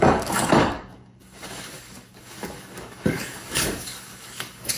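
Steel hitch parts and a chain clanking as they are lifted out of a cardboard box, three sharp clanks within the first second. After that comes a scatter of softer rustles from plastic wrapping and cardboard being handled.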